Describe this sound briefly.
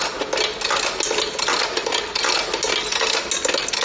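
Hand-cranked single-punch tablet press running.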